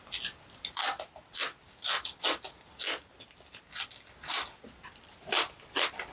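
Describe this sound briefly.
Close-up eating sounds of spicy green onion kimchi being chewed.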